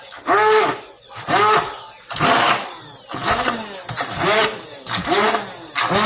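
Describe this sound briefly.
Hamilton Beach immersion blender mashing cooked potatoes in a stainless steel bowl.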